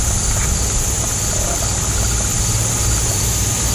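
Steady, high-pitched chorus of insects trilling without a break.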